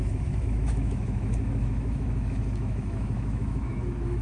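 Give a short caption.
Car engine idling close by, a steady low rumble.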